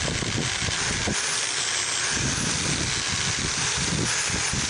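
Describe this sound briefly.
Handheld angle grinder running with a steady high whine, its disc grinding steel.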